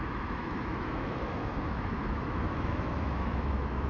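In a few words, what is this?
road traffic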